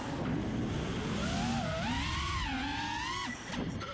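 FPV racing quadcopter's electric motors whining, the pitch following the throttle: it falls sharply at the start, climbs again about one and a half seconds in, cuts off about three and a half seconds in, then rises and falls quickly in short blips near the end. A steady rush of wind on the onboard microphone runs underneath.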